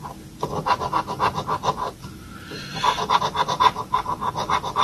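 A coin scraping the scratch-off coating from a lottery ticket in rapid back-and-forth strokes. There are two runs of scratching, with a short pause about one and a half seconds in.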